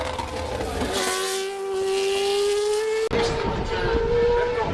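Formula race car engine running at high revs. Its note drops at about a second in as the car goes by, then climbs steadily as it accelerates. The sound breaks off abruptly a little past three seconds, and a steady high engine note carries on.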